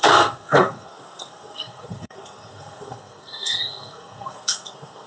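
Dried mixed herbs shaken out of a jar into the pot: two short shakes about half a second apart, about half a second in, then only faint clicks.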